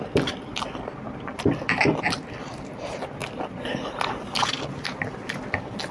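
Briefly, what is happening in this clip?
Close-miked eating of batter-fried chilli fritters (mirchi bhajji): biting and chewing, with scattered short crunches and mouth sounds at irregular intervals.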